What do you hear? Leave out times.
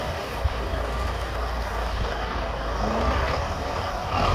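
MTZ Belarus tractor's diesel engine running steadily under load while it pulls a tree out by the roots on a cable.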